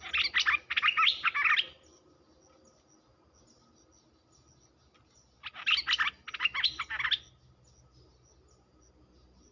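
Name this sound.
bulbul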